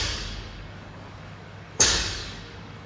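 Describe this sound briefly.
Loaded barbell touching down on the floor with each deadlift rep.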